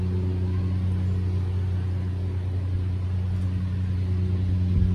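Steady low mechanical hum of a running motor or engine, with a dull thump near the end.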